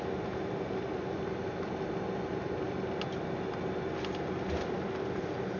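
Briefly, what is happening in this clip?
Steady drone of a moving road vehicle heard from inside the cabin: road and engine noise with a constant two-note hum.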